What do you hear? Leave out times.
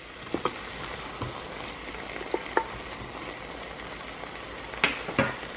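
Seared beef chunks and red wine sizzling in the hot Instant Pot cooking pot as the wine deglazes it, with a wooden spoon stirring and knocking against the pot a handful of times.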